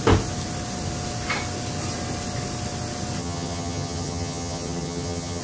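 Steady hiss with a faint steady tone running through it, broken by one sharp thump shortly after the start and a faint click about one and a half seconds in.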